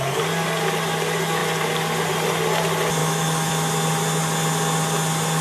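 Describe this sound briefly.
A few light knocks.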